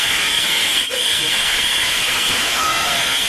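Very loud, harsh hiss-like noise, like blown-out static, with faint thin whistling tones in it and a brief drop about half a second in.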